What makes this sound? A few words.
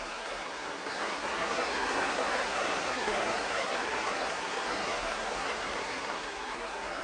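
river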